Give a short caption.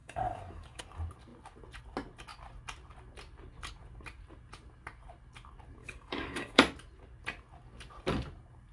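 Eating sounds at a table: scattered light clicks and clinks of chopsticks and spoons against bowls and plates, with a few sharper knocks and some chewing.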